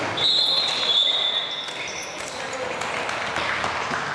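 Dodgeball players' sneakers squeaking on a wooden sports-hall floor as they sprint and pull up, the loudest a long high squeal just after the start. Players shout and dodgeballs thud, with the sound carrying around the large hall.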